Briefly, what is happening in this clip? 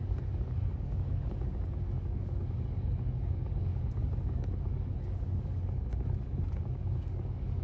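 Steady low rumble of engine and road noise from a vehicle cruising on a highway.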